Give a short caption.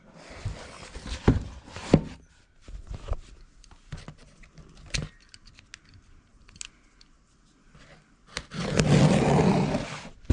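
Cardboard shipping box being handled and opened: scraping, tearing and knocking of cardboard in uneven bursts.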